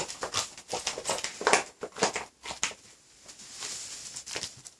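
Rhodesian Ridgeback puppy pawing and chewing at a red bag on her bed: irregular crinkling rustles and small clicks, with a quieter spell about halfway through.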